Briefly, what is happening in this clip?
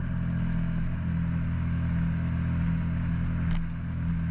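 KTM 1290 Super Duke R's big V-twin engine running steadily under load at road speed, with wind rushing past.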